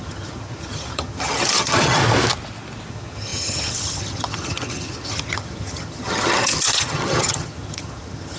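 Pages of a large book being turned by hand: two papery swishes, about one and a half seconds in and again about six and a half seconds in, with a few small ticks of paper between.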